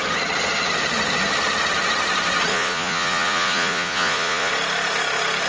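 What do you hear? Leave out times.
Power drill driving a screw to fasten a carbon fiber diffuser fin to a Corvette's rear bumper.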